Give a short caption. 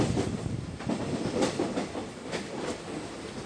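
Moving passenger train heard from its open door: wheels rumbling and clattering over rail joints, with high-pitched wheel squeal on curving track.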